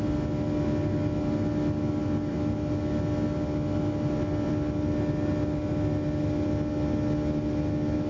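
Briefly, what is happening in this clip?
Cabin noise of a Boeing 737-800 climbing out just after takeoff, heard from a window seat over the wing: its CFM56-7B turbofan engines running steadily at climb power, a constant rushing drone with a strong steady hum.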